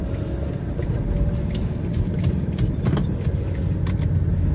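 Toyota Fortuner's 3.0-litre turbodiesel engine and road noise from inside the cabin while driving: a steady low rumble. A few sharp light clicks come in the middle of it.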